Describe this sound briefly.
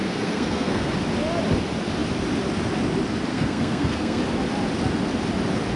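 Whitewater rapids rushing steadily around an inflatable river raft, with wind buffeting the microphone.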